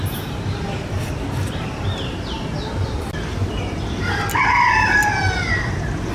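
A rooster crowing once, about four seconds in, a single call of over a second that falls in pitch toward the end. Small bird chirps come before it, and there are a couple of sharp clicks right at the start.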